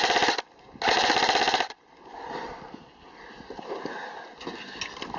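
Airsoft electric rifle firing two short full-auto bursts, each a rapid string of shots, the second starting about half a second in. After that only faint rustling and scattered light clicks remain.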